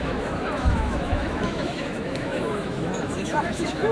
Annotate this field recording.
vernissagepublikum am buffet - emaf festival 2008, project: social ambiences/ listen to the people - in & outdoor nearfield recordings